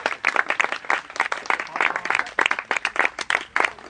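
Small audience applauding: many separate hand claps, irregular and overlapping.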